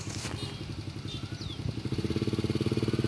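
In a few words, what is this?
motorcycle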